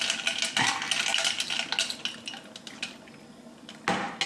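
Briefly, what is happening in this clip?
Ice clinking against a glass as an iced matcha latte is stirred with a straw, in many small quick clicks that thin out and fade.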